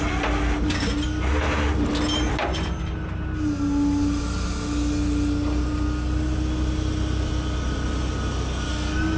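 A rollback tow truck's engine and hydraulics run steadily with a droning whine that dips slightly in pitch partway through and rises again near the end. A few sharp metal knocks and clanks come in the first three seconds as the pickup rolls back on its wheel skates.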